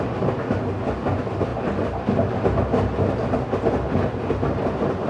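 Electrolux PerfectCare 600 EW6F3146EB front-loading washing machine running mid-cycle: a steady rumble with faint motor hum and irregular soft knocks.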